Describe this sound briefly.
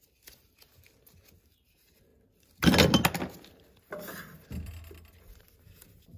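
Knocks and clatter of hand work on a tub drain assembly.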